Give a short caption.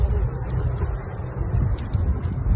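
Outdoor ambience at a lake: wind buffeting the microphone as a steady low rumble.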